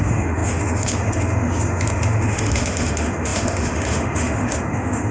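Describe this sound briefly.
Fresh coconut leaf strips rustling and crackling as they are handled and fitted together, with scattered light clicks, over a low steady hum.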